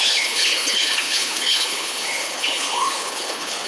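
Birds chirping in short, scattered calls over a steady outdoor hiss, with one brief rising note about three seconds in.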